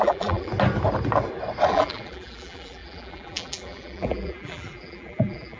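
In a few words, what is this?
handling noise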